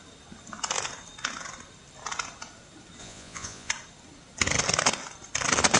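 Tent fabric flapping in the wind: a few faint scrapes at first, then louder, rougher flapping from about four and a half seconds in.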